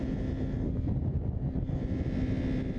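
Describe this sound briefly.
Motorcycle engine running at a steady cruise with a constant hum, under heavy wind rush on a helmet-mounted camera.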